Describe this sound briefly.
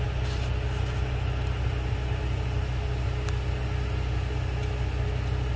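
Norfolk Southern freight train going by: a steady, loud low rumble with a low droning tone.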